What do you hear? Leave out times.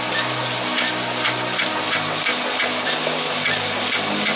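Canon PIXMA G3010 inkjet printer printing a colour photo.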